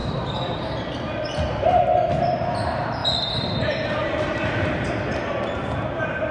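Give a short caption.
Live basketball game in an echoing gym: a ball dribbling on the hardwood court, with players and spectators calling out throughout.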